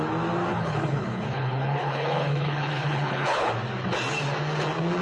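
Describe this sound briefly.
Car engines revving hard, their pitch climbing and dropping again and again as the cars accelerate and shift gear.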